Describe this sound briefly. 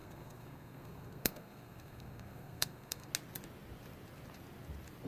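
Hamster cracking and nibbling a seed husk with its teeth: a few small, sharp clicks.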